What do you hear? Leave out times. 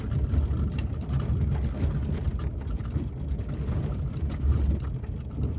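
Car driving on town streets, heard from inside the cabin: a steady low rumble of engine and tyres, dipping slightly in level a few times.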